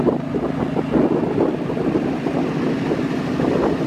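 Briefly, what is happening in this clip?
3.5-litre Buick (Rover) V8 idling steadily, heard up close in the open engine bay.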